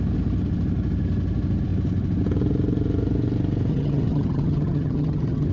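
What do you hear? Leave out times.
Off-road vehicle engine idling steadily.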